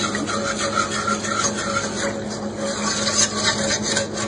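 Utensil stirring and scraping against the bottom of a pan of roux-and-milk cream sauce, a run of short, irregular rasping strokes.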